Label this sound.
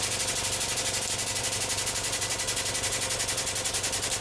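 hydraulic press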